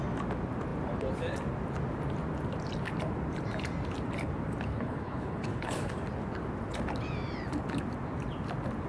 Neustadt, Hamburg, Deutschland - Tiny waves, humming of the city
Tiny waves clicking against the hull of a ferryboat